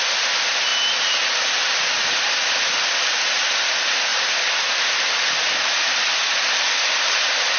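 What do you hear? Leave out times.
Heavy hailstorm: hailstones and rain pelting the ground and surrounding surfaces in a dense, steady hiss.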